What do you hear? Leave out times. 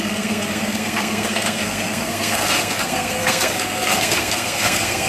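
Mitsubishi Colt Diesel dump truck's diesel engine running.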